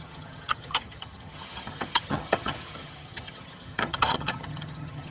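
Cast-iron pancake irons with long metal handles clinking and clanking as they are opened, shifted and set down over a charcoal brazier: a string of sharp metal knocks with a quick flurry about two-thirds of the way in, over a steady low hum.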